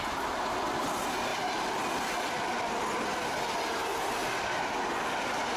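Electric commuter train passing close by at speed: a loud, steady rush of wheels and carriages on the rails.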